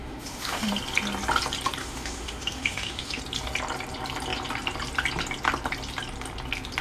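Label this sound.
frying oil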